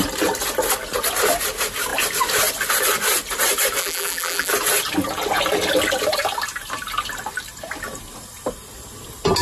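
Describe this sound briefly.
Tap water running over a tumble dryer's aluminium condenser in a sink while a bottle brush scrubs fluff from between its fins.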